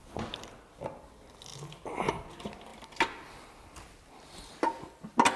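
Aluminium oil pan of an engine being pried off its block with a long tool: scattered clicks and scrapes of metal on metal about a second apart, with a couple of sharper knocks near the end that ring briefly.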